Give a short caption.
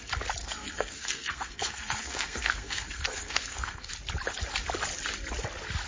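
A person wading through shallow water, feet splashing and sloshing irregularly with each step, over a low steady rumble of wind on the microphone.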